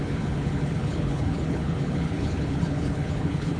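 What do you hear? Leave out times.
Tractor engine running steadily under load, driving a New Holland round baler through its PTO shaft as the pickup gathers a windrow of hay into the bale chamber: an even mechanical hum and rattle with no letup.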